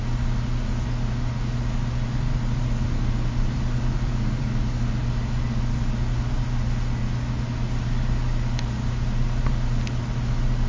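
Steady low hum with no change in level, with two faint sharp clicks near the end.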